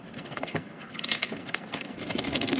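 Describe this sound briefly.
Irregular small clicks, taps and rattles of the Aufero Laser 2's aluminium frame rails, brackets and screws being handled and fitted together during assembly.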